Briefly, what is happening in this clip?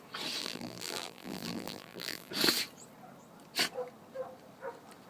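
A German Shepherd puppy and a mixed-breed puppy play-fighting.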